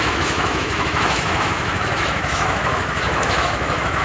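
Shinmax 7.5 hp gasoline engine on a new cement mixer running steadily, a fast, even low rumble as it drives the mixer.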